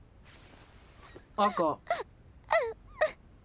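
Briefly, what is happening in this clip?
A young woman sobbing: a string of short, choked cries, each bending in pitch, broken by gasping breaths.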